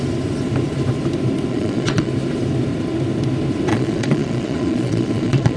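Wooden spatula stirring vegetable curry in a non-stick frying pan, knocking against the pan twice about one and a half seconds in and four times in quick succession near the end, over a steady low rumble.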